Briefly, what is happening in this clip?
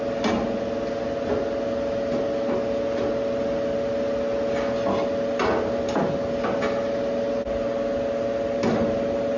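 Steady hum with scattered light clicks and knocks at irregular intervals, from a sheet-metal patch panel being handled and tried in place.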